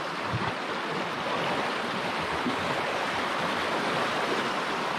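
Fast river current rushing over a rocky riffle, a steady, even rush of water.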